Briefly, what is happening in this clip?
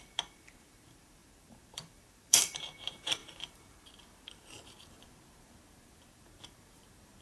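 A few scattered light clicks and taps of small metal parts knocking against an aluminium engine cover as a part is worked onto its shaft and gear by hand.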